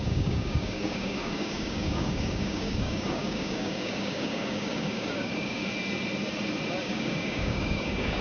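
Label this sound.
jet engine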